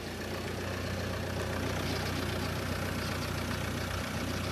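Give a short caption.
Ford Ranger 2.2 TDCi four-cylinder diesel idling steadily with a tractor-like clatter. This is the first run of a freshly reconditioned engine, with the oil still working its way round.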